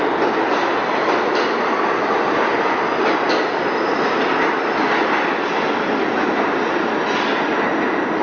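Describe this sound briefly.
R46 subway train departing a station, heard from the platform. It opens with the last note of the falling two-tone door chime.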